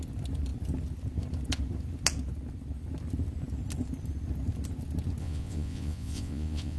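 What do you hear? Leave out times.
Wood fire crackling in an open brick fireplace.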